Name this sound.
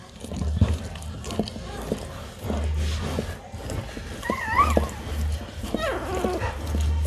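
puppy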